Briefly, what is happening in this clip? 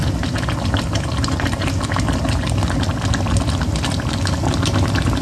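Creamy chicken curry sauce simmering in a frying pan, bubbling steadily with many small pops and crackles, over a steady low hum.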